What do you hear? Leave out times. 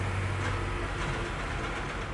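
Road traffic: a steady low engine rumble from passing vehicles, heavy trucks among them.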